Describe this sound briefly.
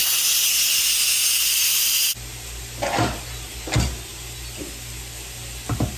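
Food sizzling in a hot pan: stretches of steady hiss that start and stop abruptly.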